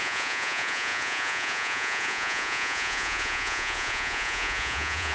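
A large banquet-hall audience applauding an award announcement, a steady dense clapping. Low steady bass tones come in about halfway through and grow stronger near the end.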